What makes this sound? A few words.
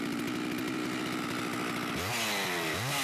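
chainsaw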